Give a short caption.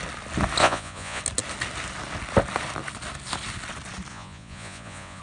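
Bubble wrap crinkling and rustling as hands unwrap a box, with scattered sharp crackles.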